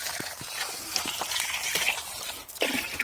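Water running steadily into a 1939 Bolding automatic urinal cistern as it refills after flushing, with a few light knocks.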